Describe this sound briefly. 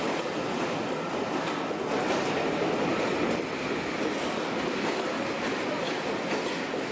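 Train hauled by the Bulleid West Country class steam locomotive 34027 Taw Valley running along the line, its wheels clattering over the rail joints.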